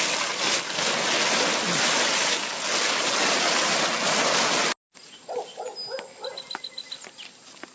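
Plastic tarp rustling and crinkling as corn husks and cobs slide off it onto the ground, for about five seconds. After a sudden cut it is much quieter, with faint insect chirping and a steady high insect buzz.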